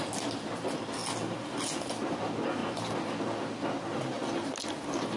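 A toddler biting and chewing raw cucumber, faint crisp crunches scattered through.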